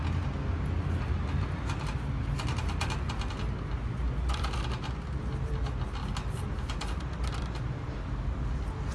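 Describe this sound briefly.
Pastry brush dabbing sugar syrup glaze onto hot baked rolls in a metal baking tray: irregular soft clicks and taps in short clusters, over a steady low hum.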